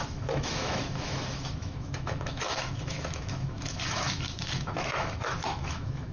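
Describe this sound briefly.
Foil hockey card pack wrapper crinkling and tearing as it is opened by hand and with a knife, among small clicks and knocks from handling the cardboard box.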